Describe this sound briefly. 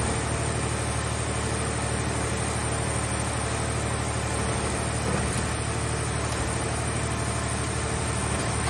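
Scrap-car baler's hydraulic power unit running steadily with a low, multi-toned hum while the press lid closes down on a car body.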